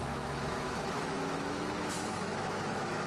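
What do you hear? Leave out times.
Heavy street traffic with a diesel truck engine running close by: a steady drone with a low hum that drifts slightly in pitch, heard from inside a car.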